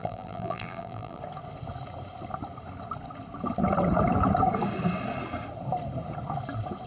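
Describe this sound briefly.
A scuba diver's regulator breathing underwater, heard through the phone's waterproof housing: three bursts of exhaled bubbles gurgling and rumbling, each near a short hiss of inhaled air.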